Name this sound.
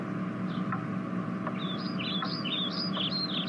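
bird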